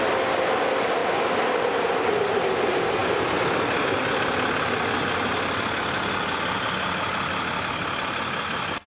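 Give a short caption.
Medium-duty tow truck running at low speed.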